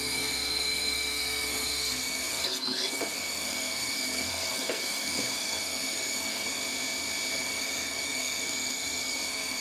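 Hanwha ML12 CNC Swiss-type lathe running its cycle with the main spindle at 5,000 RPM: a steady high-pitched machine whine that dips briefly in pitch and recovers about three seconds in, with a few light clicks.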